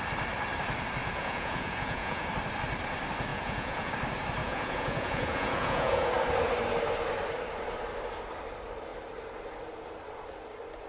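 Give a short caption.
InterCity 225 train hauled by a Class 91 electric locomotive passing at speed, with a loud rush and clatter of wheels on rail.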